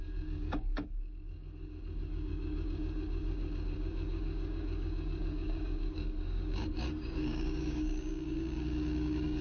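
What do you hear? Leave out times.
John Deere 7530 Premium tractor's six-cylinder diesel engine running under load, hauling a trailer of maize down a rough lane, with a high whine that rises and falls several times and a few knocks and rattles.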